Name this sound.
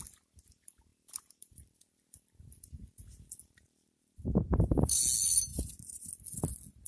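wind noise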